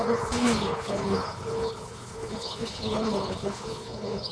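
Doves cooing in short repeated low notes and small birds chirping, with the hiss of a garden hose spray nozzle in the first second or so.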